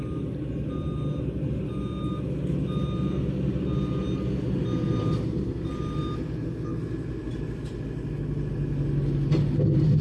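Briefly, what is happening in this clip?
Compact track loader plowing snow.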